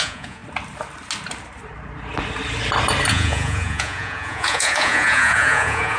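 A run of sharp metallic clinks and knocks as the washed Honda Spacy 110cc cylinder block is handled over a metal tray and set down on concrete, with water dripping off it at first.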